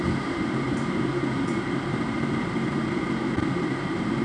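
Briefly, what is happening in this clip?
Steady shipboard machinery drone: a low hum with a fixed higher whine over it.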